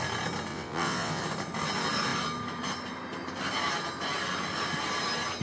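GO Transit bilevel passenger coaches rolling past, their steel wheels hissing and grinding on the rails in several loud stretches that die down about half a second before the end, over a low rumble.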